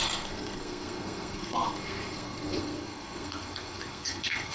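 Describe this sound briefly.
Glass decanters, a wine bottle and a metal funnel clinking and knocking as they are handled on a table.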